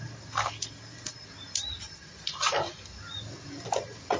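Cumin seeds dropped into hot oil in a frying pan over a very low flame, crackling faintly with scattered clicks and pops, more of them near the end.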